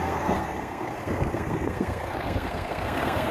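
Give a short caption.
Diesel engines of backhoe loaders running under load, the engine note rising and easing as a front loader bucket is worked.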